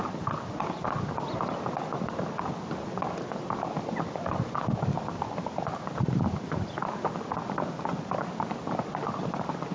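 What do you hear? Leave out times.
A horse's hooves clip-clopping on tarmac as it walks in hand.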